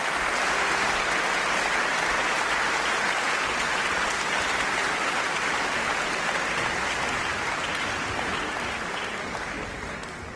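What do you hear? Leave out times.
Large concert-hall audience applauding steadily.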